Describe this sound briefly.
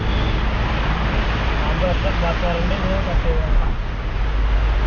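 Wind buffeting the microphone over the steady low rumble of a vehicle moving along a road.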